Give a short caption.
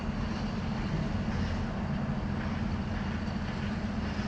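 Steady low rumble of distant traffic.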